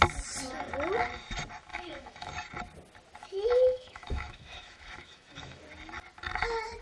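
A young child's wordless vocal sounds, short babbling calls and hums, with handling noise from a hand-held action camera on a selfie stick. A sharp knock sounds just after the start.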